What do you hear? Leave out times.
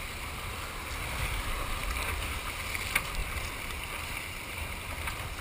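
Sea water churning and foaming around a kayak in rough white water, a steady rushing that swells and eases, under a low rumble of wind on the microphone.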